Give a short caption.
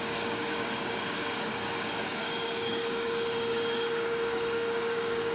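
Upright bagless vacuum cleaner running steadily with a constant whine, its hose nozzle drawn over a mesh air filter.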